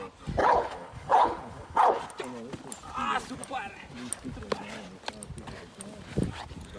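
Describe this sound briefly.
A Boxer barking at a protection-work decoy.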